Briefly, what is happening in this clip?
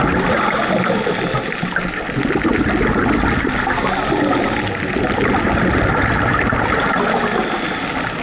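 Scuba breathing heard underwater through a scuba regulator.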